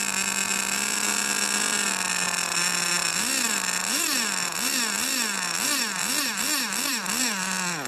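Sirio S12 .12 two-stroke nitro engine in an RC car idling, then blipped on the throttle about nine times in quick short revs from about halfway in. The engine is shut off near the end and cuts out suddenly as it winds down.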